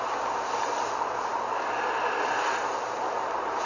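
A steady hiss of background noise, even throughout, with no distinct events.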